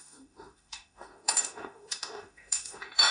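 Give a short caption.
Close-up chewing of crisp lettuce: irregular wet crunches and bites, close to a clip-on microphone.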